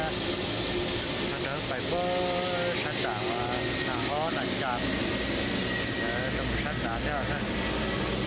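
A man talking in Hmong over a steady low mechanical rumble, like a motor running.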